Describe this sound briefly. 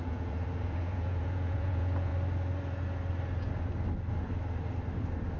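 A vehicle driving slowly along a rough village road: the engine running with its pitch rising and falling as speed changes, over tyre and road noise.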